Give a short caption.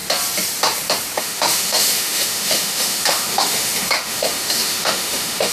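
Ground pork sizzling in a wok over a gas burner.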